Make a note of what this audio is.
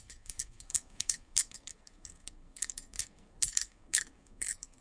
Rolling some shell casings around in my hand.
bullet, home-recording, casing, bullets, shell, metal, gun, shells, shell-casings, metal-noise